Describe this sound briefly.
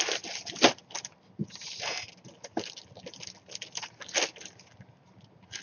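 Clear plastic bag crinkling and rustling in irregular bursts as a packaged jersey is handled, with light scrapes against the cardboard box.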